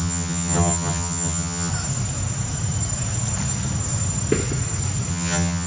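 Steady, high-pitched insect drone over a low rumble, with a few faint short sounds scattered through it.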